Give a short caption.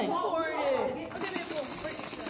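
Several excited voices talking and calling over each other, with a plastic zip bag of dry ice rustling with a hiss-like crinkle as it is handled.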